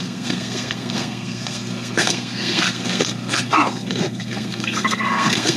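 Rummaging through belongings by hand in search of a hairbrush: scattered clicks, light knocks and rustling over a steady low hum.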